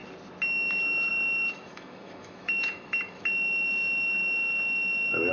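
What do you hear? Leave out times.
Fluke multimeter's continuity buzzer sounding a high steady tone, first in a few short broken beeps as the probes find contact on the frost stat's terminals.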